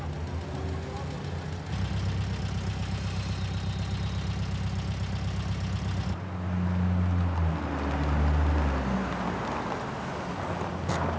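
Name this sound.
car engine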